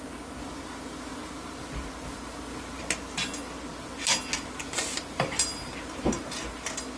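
A few light, scattered clicks and taps from handling a tape measure, a marker and a steel rod on a workbench, the sharpest about halfway through, over a faint steady hum.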